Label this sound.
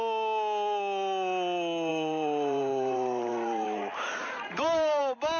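commentator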